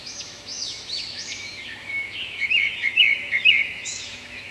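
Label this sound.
birds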